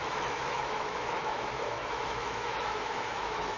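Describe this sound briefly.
Class 222 Meridian diesel multiple unit passing through a station at speed.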